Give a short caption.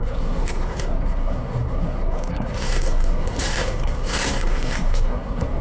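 A foil trading-card pack wrapper being torn open and crinkled by hand. A few faint handling clicks come first.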